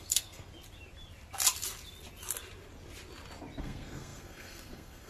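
A few short crunches of crisp fuchka (pani puri) shells being bitten and chewed, the loudest about one and a half seconds in. Faint bird chirps sound in the background.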